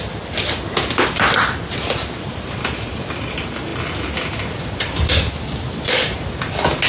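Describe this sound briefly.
Sheets of card stock and paper being handled on a desk.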